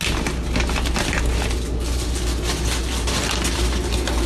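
Crinkling and rustling of a plastic spice packet and the aluminium foil under a whole fish as dried bay leaves are taken out and tucked into it, with a sharp crackle about a quarter-second in and a few lighter ones after.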